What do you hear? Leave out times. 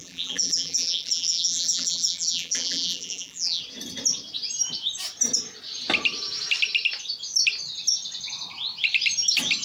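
Caged European goldfinch singing.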